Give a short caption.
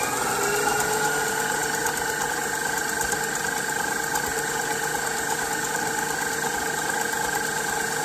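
Electric stand mixer running, its wire whisk beating cookie dough in a stainless steel bowl.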